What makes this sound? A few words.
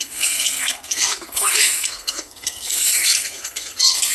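bird chick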